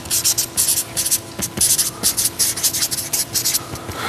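Marker pen writing on a flip-chart pad: a quick run of short, scratchy strokes, faint.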